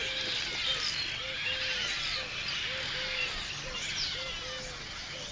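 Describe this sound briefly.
Nesting colony of painted storks, the chicks begging: a dense, steady chorus of many short, arching squeaky calls overlapping one another.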